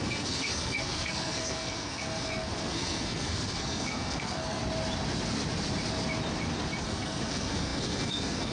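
Freight train tank cars and covered hoppers rolling past close by, a steady rumble with wheel clatter. Short high squeaks repeat a few times a second, and a wheel squeal comes and goes.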